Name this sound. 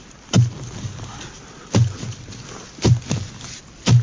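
digging tool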